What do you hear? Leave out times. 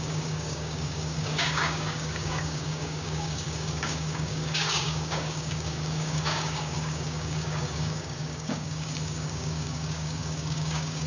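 Beef burger patties sizzling steadily in frying pans over a gas burner, under a constant low hum. A few short sharp cracks stand out.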